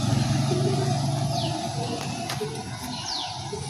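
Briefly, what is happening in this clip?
Birds calling.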